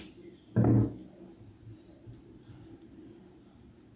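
Handling noises from working a crocheted garment by hand: a sharp click right at the start, then a louder dull thump about a second in, followed by quiet.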